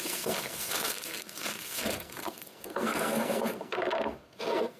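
Plastic bags crinkling and rustling as food is handled. A cutting board is set down with light knocks on a wooden picnic table.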